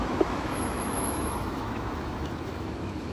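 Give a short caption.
City street traffic noise: a steady wash of passing cars, swelling as a heavier vehicle passes mid-way with a low rumble, and a few sharp clicks scattered through it.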